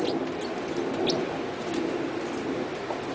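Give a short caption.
Crossbills giving many short, high call notes, scattered irregularly, over a louder, steady low-pitched noise.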